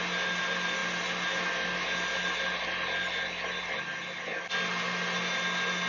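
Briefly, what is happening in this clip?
Electric stand mixer running, its wire whisk beating cake batter in a steel bowl with a steady motor whine.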